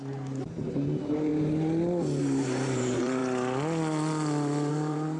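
Mk2 Volkswagen Golf hillclimb race car driving past hard, its engine note held high. The pitch dips about two seconds in and climbs again a little before four seconds.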